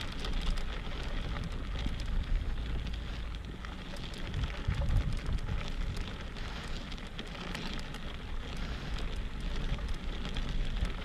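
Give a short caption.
Wheelchair wheels rolling over a fine gravel path: a steady crackle of small ticks from the grit, with a low rumble that swells at times.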